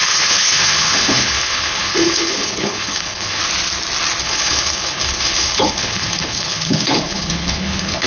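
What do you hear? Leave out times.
Laccha paratha frying on a hot tawa.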